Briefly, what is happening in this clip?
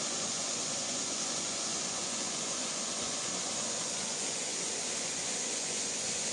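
Steady rushing of a waterfall pouring into a rock pool, an even noise with no breaks.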